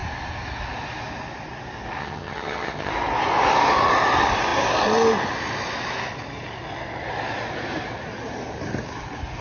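Arrma Typhon 6S brushless electric RC buggies racing on a dirt track, a rushing whir of motors and tyres on dirt. It swells louder about three seconds in and eases off after about six seconds.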